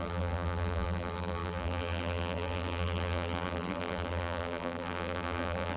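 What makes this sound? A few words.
machine hum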